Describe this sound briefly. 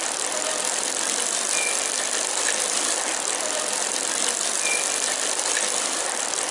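Steady, quiet background hiss of ambient noise.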